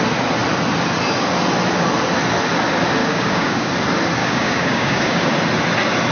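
Steady, even background noise of road traffic.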